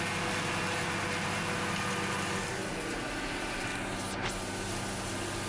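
John Deere 6530 tractor's 130 hp diesel engine running steadily under load while pulling a four-furrow reversible plough through the soil. A single brief knock about four and a half seconds in.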